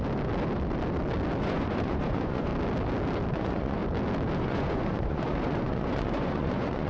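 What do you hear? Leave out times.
Loud, steady wind rush on the microphone of a camera travelling along a road, with the running noise of the vehicle underneath.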